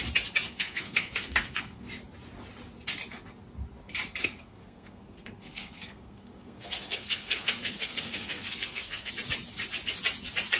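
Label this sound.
salt shaker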